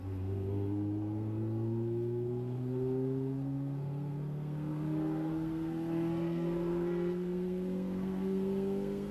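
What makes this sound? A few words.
car engine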